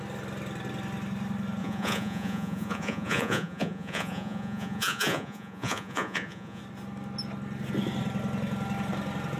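John Deere 318 garden tractor's air-cooled two-cylinder Onan engine running steadily, with a few short knocks in the middle.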